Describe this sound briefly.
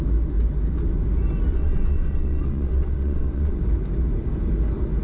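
Boeing 737-800 cabin noise during the landing rollout: a loud, steady low rumble of the wheels on the runway and the engines as the jet slows, heard from inside the cabin by the wing.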